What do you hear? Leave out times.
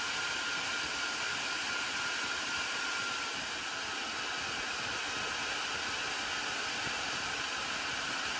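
Cooling fans of a Dell Compellent SCV2020 storage array running with a steady rushing whir and whine.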